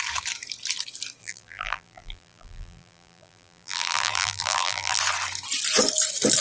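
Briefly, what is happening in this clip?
Plastic parts bags crinkling as gloved hands handle them.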